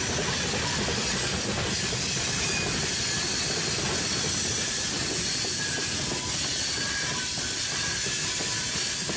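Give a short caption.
Long broad-gauge freight train of open coal wagons rolling past, a steady rumble and clatter of wheels on rail with faint, intermittent wheel squeal on the curve.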